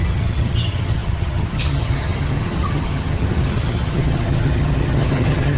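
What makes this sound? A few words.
traffic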